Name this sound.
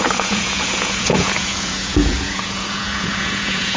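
pouring soda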